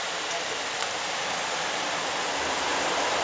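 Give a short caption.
Heavy rain pouring steadily onto trees and rooftops in a thunderstorm, a dense even hiss with a few faint ticks.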